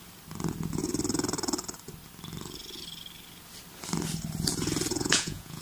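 Domestic cat purring close to the microphone, in waves that swell and fade, a louder stretch about every two seconds.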